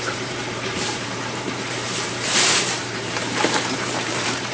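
Steady rush of running water with a low hum from the aquarium pumps and filtration of a fish room. A short, louder burst of noise comes about two and a half seconds in.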